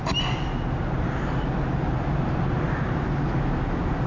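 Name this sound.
engine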